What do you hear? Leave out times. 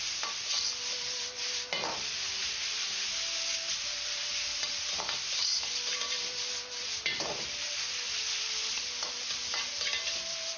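Metal ladle stirring and scraping chopped vegetables around a Chinese wok over a gas flame, with a steady sizzle of frying in oil and frequent light clicks where the ladle strikes the wok. It is a slow, sustained stir-fry that softens the aromatics before the meat goes in.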